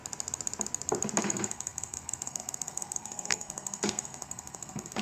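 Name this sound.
touchpad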